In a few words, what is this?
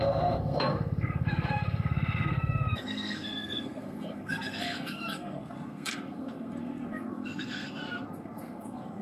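rooster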